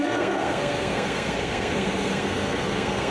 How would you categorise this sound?
Sound effects > Other mechanisms, engines, machines